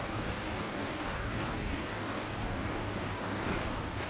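Steady hum of a rigid inflatable boat's outboard motor under way through choppy water, mixed with waves washing and wind buffeting the microphone.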